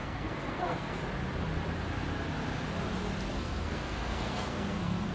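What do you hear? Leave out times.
Steady road traffic: a continuous rumble of passing vehicle engines with a low hum that slowly shifts in pitch.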